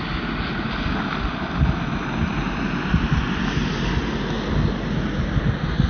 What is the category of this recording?
Soundscapes > Urban